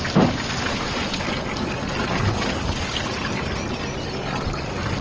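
Water from a garden hose splashing and trickling onto a plastic tarp as a pool fills, a steady running-water sound, with one short thump about half a second in.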